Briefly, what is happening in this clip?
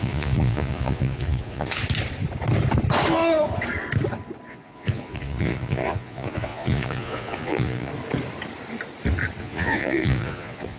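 Indistinct voices calling out across an outdoor court, with several sharp knocks of a football being kicked and bouncing on the hard tarmac surface.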